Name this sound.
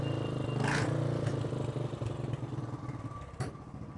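motorcycle engine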